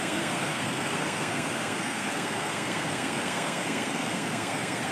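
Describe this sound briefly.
Steady rush of a wide waterfall cascading down stepped rock ledges.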